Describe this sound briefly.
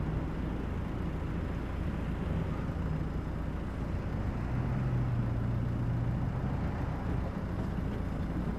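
Renault Duster 4x4's engine pulling in low gear through a river crossing and up the bank.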